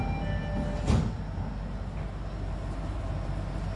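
MRT Jakarta train's door-closing chime beeps in the first second. About a second in, the car's sliding doors shut with one loud thump, and then the steady low rumble of the train car carries on.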